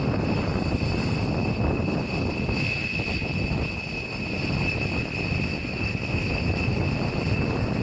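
B-1B Lancer's four General Electric F101 turbofan jet engines running, a steady high-pitched whine over a broad rumble.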